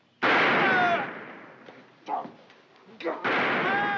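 Two gunshots, the first about half a second in and the second about three and a half seconds in, each a sudden loud crack whose noise lingers and fades over about a second with a falling whine in it.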